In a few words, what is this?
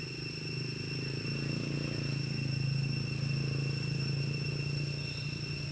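engine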